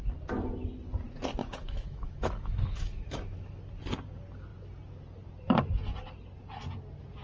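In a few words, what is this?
fuel filling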